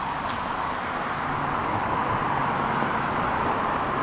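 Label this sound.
tram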